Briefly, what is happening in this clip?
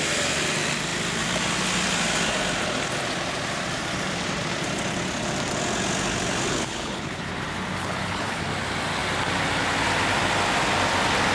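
Steady motor vehicle noise.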